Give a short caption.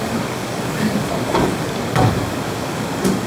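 Four sharp knocks at uneven intervals over a steady low hiss of room noise.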